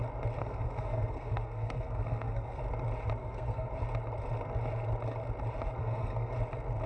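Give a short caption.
Bicycle ride on a concrete path heard through a handlebar-mounted GoPro Hero 4: a steady, loud rumble of wind and road vibration, with scattered small ticks.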